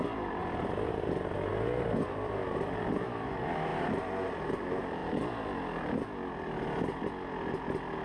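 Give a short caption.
Enduro dirt bike engine revving up and down while riding.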